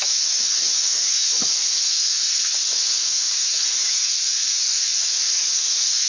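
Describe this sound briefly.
Steady high-pitched shrilling of a summer insect chorus.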